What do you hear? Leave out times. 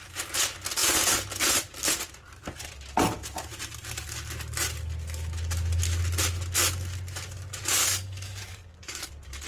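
Paper being handled, crinkling and tearing in sharp crackly bursts.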